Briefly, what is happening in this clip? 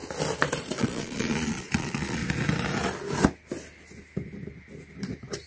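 A taped cardboard shipping box being handled and opened.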